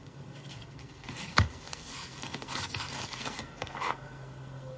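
A Zippo lighter being lifted out of its plastic gift box and insert: rustling and scraping of the box as it is handled, with one sharp click about a second in.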